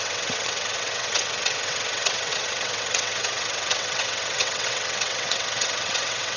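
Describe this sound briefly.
Old-film crackle effect.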